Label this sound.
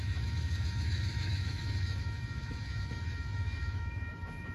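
passenger train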